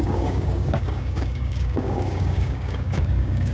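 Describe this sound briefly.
Flat iron scraper knocking and scraping against the pan, about seven irregular strikes, as thickened sugarcane syrup is worked to set into shakkar (powdered jaggery). A steady low mechanical hum runs underneath.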